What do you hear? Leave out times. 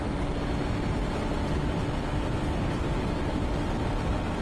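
Wind rushing over the camera at highway speed, with a KTM RC390's single-cylinder engine running steadily underneath, its pitch drifting slowly up and down.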